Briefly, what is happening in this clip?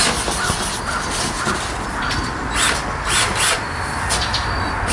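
A handheld power drill run in a series of short bursts while he works on a wire cage trap.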